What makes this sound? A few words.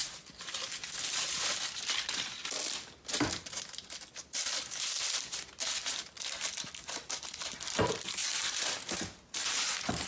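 packing paper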